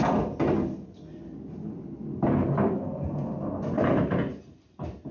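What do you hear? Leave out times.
Pool balls in play: a string of sharp clacks of cue tip on cue ball and ball on ball at irregular intervals, with rumbles of balls rolling and knocking into the pockets between them.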